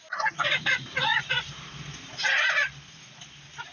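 Native chicken calling: a quick run of short calls, then a longer, harsher call about two and a half seconds in.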